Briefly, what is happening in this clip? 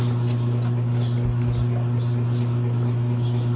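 Light clicks and taps of metal scooter fork parts and tools being handled over a steady low hum.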